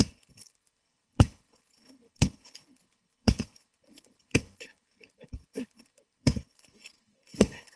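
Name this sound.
pickaxe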